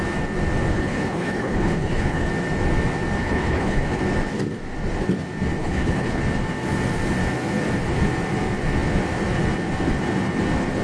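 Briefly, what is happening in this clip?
Meitetsu 1200-series electric train running at high speed, about 120 km/h, heard inside a passenger car: a steady rumble of wheels on rail and running gear.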